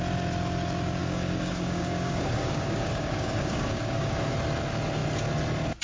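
Hunting buggy's engine running steadily while driving a dirt track, heard from the driver's seat; its note shifts slightly a little under two and a half seconds in. Near the end the engine sound cuts off abruptly, leaving a few sharp clicks.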